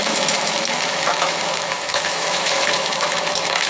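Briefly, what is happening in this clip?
Hoi tod batter pancake with shellfish and egg frying in hot oil in a wok over medium heat: a steady crackling sizzle dotted with sharp little pops as the batter fries to a golden crisp.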